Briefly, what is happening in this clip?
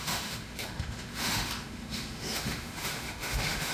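Handling noises: a plastic bag of peas rustling in spells.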